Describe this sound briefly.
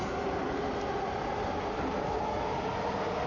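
SMRT C151B metro train heard from inside the carriage while running through the tunnel: a steady rumble with a traction-motor whine that rises slightly in pitch.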